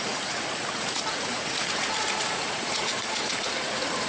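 Steady rushing of river water, with a few sharp clicks and splashes as hands work a wet carpet sluice mat in muddy water: one about a second in and a quick run of them about three seconds in.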